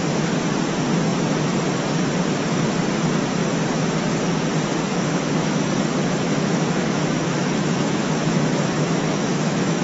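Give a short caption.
Steady hiss of a GoPro's built-in microphone with a faint high whine in it, no distinct sounds over it; the slow paint pour makes no audible sound.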